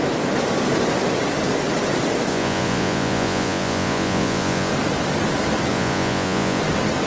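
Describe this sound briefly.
Grain-handling machinery in a grain store making a steady, loud rushing noise with a faint hum, as grain is conveyed and poured onto the piles.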